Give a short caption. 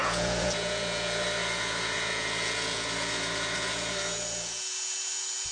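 Bench grinder motor running steadily with a small steel part held against its spinning wheel.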